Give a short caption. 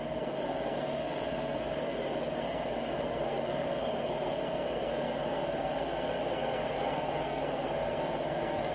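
Automatic longitudinal seam welding machine running a straight weld: the welding arc and machine give a steady, even hum with a buzz.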